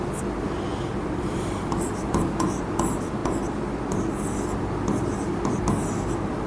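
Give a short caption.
Writing: a run of short scratchy strokes, irregularly spaced, over a steady low hum.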